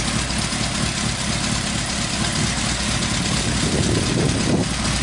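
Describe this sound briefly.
Kawasaki ZZ-R1100 inline-four engine idling through an aftermarket JMCA-approved exhaust.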